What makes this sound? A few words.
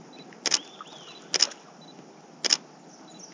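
camera shutter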